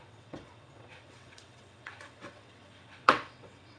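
Glass jar's screw-on lid being twisted tight by hand through a cloth towel, with faint rubbing and a few light clicks. A sharp knock a little after three seconds in as the jar is set down upside down on the board.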